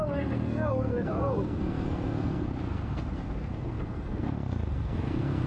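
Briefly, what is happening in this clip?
Dirt bike engine running while riding, its pitch rising and falling repeatedly with the throttle.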